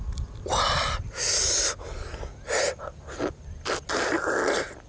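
Someone eating mangosteen: short bursts of wet sucking and slurping at the soft white fruit segments, with a few quick mouth clicks near the end.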